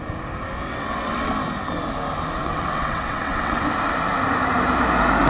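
Mercedes-Benz AMG coupe approaching: a steady engine note with tyre noise that grows steadily louder as it nears, easing off near the end.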